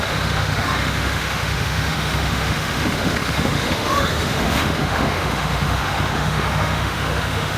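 A 4x4 truck's engine idling steadily, low and even, with faint crowd chatter behind it.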